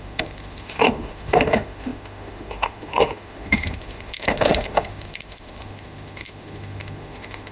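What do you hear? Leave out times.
Hawfinch's beak and feet tapping, clinking and scraping against a clear cup at close range: irregular clicks and short clattering bursts.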